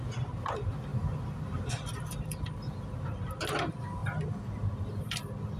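A few sharp clicks and taps as stiff solid copper wire, a utility blade and pliers are handled and set down on a wooden plank, the loudest about a second in and just before four seconds, over a steady low hum.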